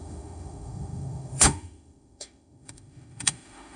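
A single shot from a .177 Benjamin Marauder Gen 1 PCP air rifle: one sharp crack about one and a half seconds in, followed by a fainter click near the end.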